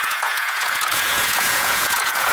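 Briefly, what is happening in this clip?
Wet sandpaper on a block rubbed by hand over fresh paint and clear coat on a steel truck roof: a steady scratchy hiss with small scattered clicks.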